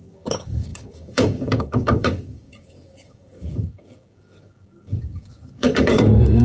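Metal clicks and knocks from the steel brake drum and a hand tool being handled, then, about six seconds in, a louder scraping rub as the drum is worked off over brake shoes that fit a little too tight.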